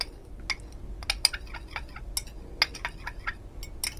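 Thin metal stirring spoon clinking and scraping against the inside of a small glass cup, in quick, irregular light clinks several times a second, as mineral salts are stirred into water to dissolve.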